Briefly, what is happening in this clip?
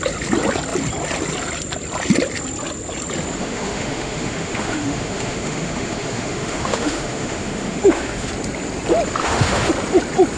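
Shallow muddy stream water sloshing as a person wades and works a woven bamboo basket fish trap and gropes in the mud by hand.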